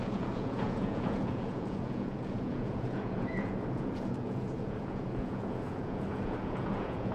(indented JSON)
{
  "title": "Saint-Denis-lès-Martel, France - cars on woden bridge",
  "date": "2015-07-23 16:48:00",
  "description": "cars passing over the wooden bridge, children playing in the nearby river",
  "latitude": "44.93",
  "longitude": "1.67",
  "altitude": "114",
  "timezone": "GMT+1"
}